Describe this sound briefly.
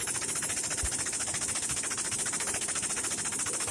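The hydraulic pump of a 50-ton press running steadily with a fast, even chatter while the ram forces a rusted shaft out of a packer wheel hub.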